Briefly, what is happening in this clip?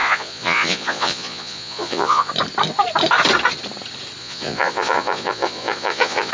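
Chickens clucking and squawking.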